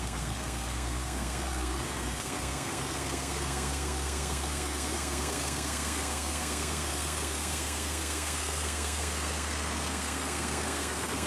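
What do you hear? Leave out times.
Heavy rain hissing steadily.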